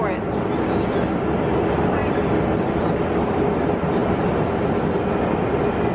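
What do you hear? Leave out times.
Jet airliner cabin noise: a steady engine roar with a constant low hum, with indistinct voices of people talking in the cabin over it.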